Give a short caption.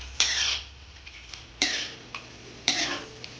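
Metal spoon scraping and stirring a thick stew in a wide metal wok.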